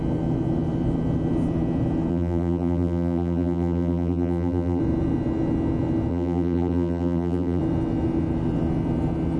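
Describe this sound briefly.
Airliner cabin noise in flight: a loud, even rush of engine and air noise with a steady low hum, heard from inside the passenger cabin.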